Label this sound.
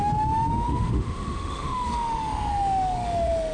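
siren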